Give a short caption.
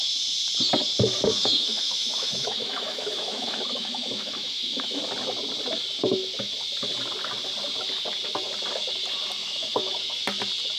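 Knocks, clicks and wet scrubbing as a removed washing-machine drum is washed with a sponge and soap bottle.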